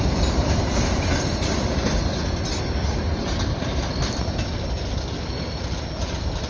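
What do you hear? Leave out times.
Freight train rolling on the rails, its rumble and wheel noise slowly fading.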